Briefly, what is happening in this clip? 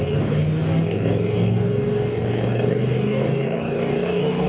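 Diesel pickup truck engine running flat out under heavy load as the truck drags a weight-transfer pulling sled. The engine note climbs slowly.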